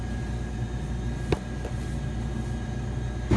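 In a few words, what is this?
machine hum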